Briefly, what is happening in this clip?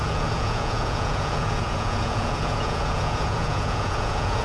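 Peterbilt truck's diesel engine running steadily, heard from inside the cab as it moves slowly across a harvested field: a continuous low drone with a faint steady hum above it.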